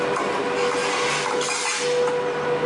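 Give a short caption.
SS8 electric locomotive hauling a passenger train, approaching and passing at speed.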